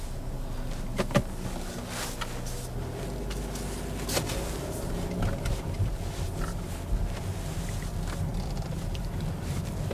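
Car interior while driving: a steady low rumble of engine and road noise, with a couple of sharp clicks.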